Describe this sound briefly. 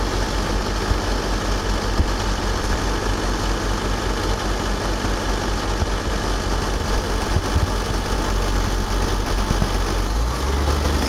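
Heavy diesel engines of a Caterpillar D6N bulldozer and a tracked tile plow running under load in a field.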